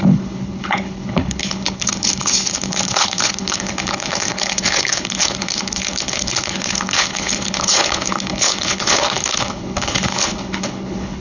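Wrapper of an Upper Deck hockey card pack crinkling and tearing as it is opened by hand: a dense run of crisp crackles that starts about one and a half seconds in and stops about a second before the end.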